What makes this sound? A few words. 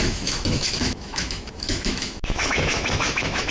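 dog claws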